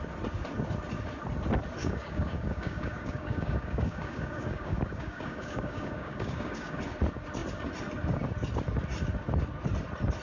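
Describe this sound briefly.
Sóller railway narrow-gauge train running along the track, heard from an open carriage window: a steady low rumble with constant irregular clatter of wheels over the rails and the carriage rattling.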